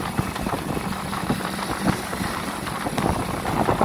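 Small motorbike engine running steadily at riding speed, with wind buffeting the microphone.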